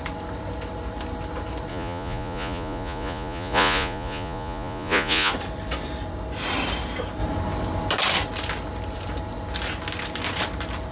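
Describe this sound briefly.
Plastic bag crinkling and wet cabbage kimchi squishing as gloved hands lift it from the bag and press it into a plastic storage container.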